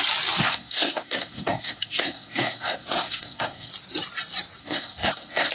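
Machete chopping at the edge of a woven palm-frond panel: irregular sharp strikes, two or three a second, with rustling of the leaflets.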